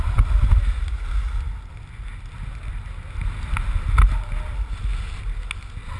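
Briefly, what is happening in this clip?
Skis hissing and scraping over packed snow on a downhill run.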